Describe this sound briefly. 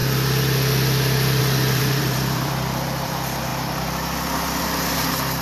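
Poulan lawn mower engine being pull-started.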